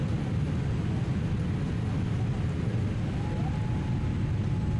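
Cabin noise inside a Boeing 787-8 airliner: a loud, steady, low rumble of the engines and airflow. A faint high whine rises and then holds from about three and a half seconds in.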